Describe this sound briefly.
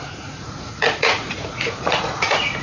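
AA batteries being pushed into a plastic toy's battery compartment.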